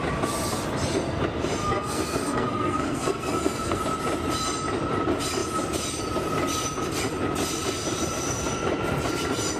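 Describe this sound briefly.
New York City Subway R179 train running along a curved elevated viaduct. Its wheels squeal in one long, nearly steady high tone over a continuous rumble of wheels on rail, with scattered sharp clicks.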